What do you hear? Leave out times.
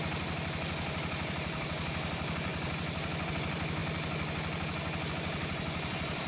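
Large band sawmill running steadily as its blade cuts lengthwise through a teak log, a steady machine drone with the hiss of the cut.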